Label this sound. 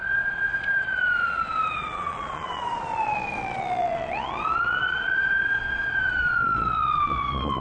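siren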